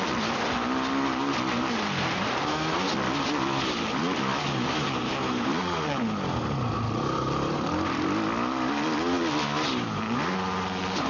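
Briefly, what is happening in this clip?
Motocross racing quad's engine revving up and down again and again as it is ridden hard.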